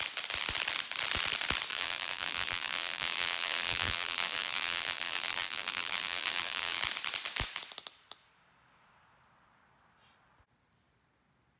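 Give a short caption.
Ground fountain firework spraying sparks with a steady loud hiss and many sharp crackling pops.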